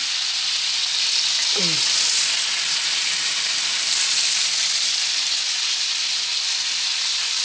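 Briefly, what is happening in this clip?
Small new potatoes frying in oil in a skillet, a steady sizzle.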